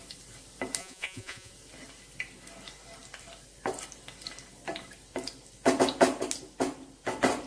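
Cumin seeds and whole spices crackling in hot oil in a nonstick frying pan, with scattered sharp pops. About five and a half seconds in comes a dense run of knocks and scrapes as a spatula stirs against the pan.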